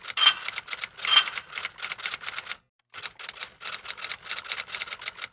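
Rapid mechanical clicking, many sharp clicks a second, broken by a short silence about three seconds in.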